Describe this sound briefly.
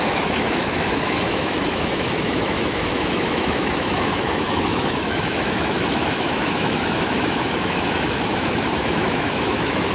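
Rushing floodwater: a steady, even noise of moving water.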